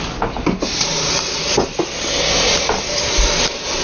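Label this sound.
water tap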